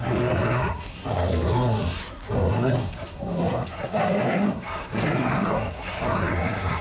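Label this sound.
dog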